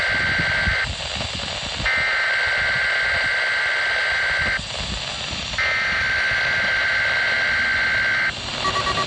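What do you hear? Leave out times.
Weather alert radios sounding their alarms for a required weekly test.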